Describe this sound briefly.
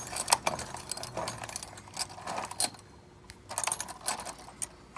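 Metal and plastic-headed key blanks jangling and clicking as they are handled and slid along metal pegboard display hooks, in irregular clusters of clicks.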